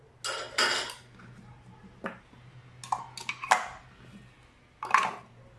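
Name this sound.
hand blender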